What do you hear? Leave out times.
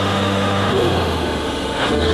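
Heavy off-road trial truck's engine running hard.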